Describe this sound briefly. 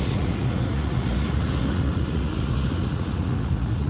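Jet airliner's engines at takeoff thrust, a loud low rumble.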